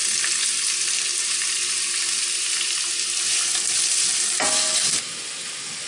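Chopped onions sizzling in hot oil in a wok, stirred with a wooden spatula. The sizzle turns quieter about five seconds in.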